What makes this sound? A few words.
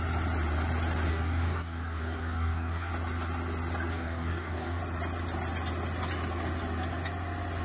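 diesel engine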